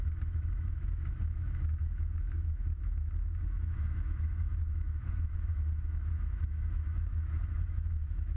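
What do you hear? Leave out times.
Single-engine light aircraft's piston engine and propeller running steadily at low taxi power. It is heard from close up under the wing, as a loud, unbroken low drone.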